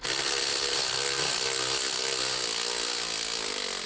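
Cordless drill running steadily with a motor whine that wavers slightly in pitch, then stopping abruptly near the end.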